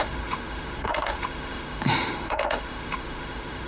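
Clicking at a computer: four short groups of quick, sharp clicks from keys or buttons, with a softer thud about two seconds in.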